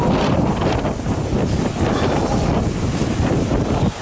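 Wind buffeting the camera microphone: a steady, dense rumble that drops away suddenly at the very end.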